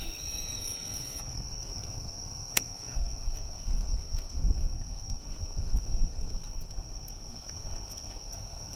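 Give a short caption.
Insects chirring steadily in one high, unbroken tone over a low rumble.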